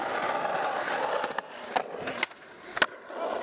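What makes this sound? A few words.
skateboard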